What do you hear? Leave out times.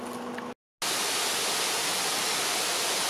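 Steady outdoor background hiss in three takes cut together, with a short dropout at each cut. The first take carries a steady low hum under the hiss.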